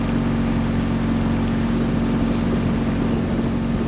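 Motorboat engine running steadily at an even speed, a constant droning hum with water and wind noise around it.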